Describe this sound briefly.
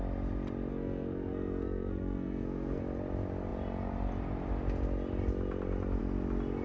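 Electric tram running along its rails, heard from inside the cab: a steady electrical hum over a low rumble of wheels on track, with a few light clicks.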